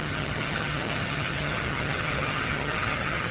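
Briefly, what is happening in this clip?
Old tractor's engine running at low revs as it drives slowly closer, growing gradually louder.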